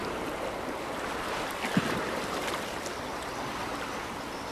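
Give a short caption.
Water rushing and splashing from a container ship's bow wave and wash, rising and falling in swells with a few sharp knocks.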